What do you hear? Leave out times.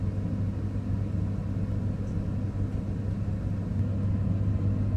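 Steady low rumble and hum of a moving electric commuter train, heard from inside the carriage.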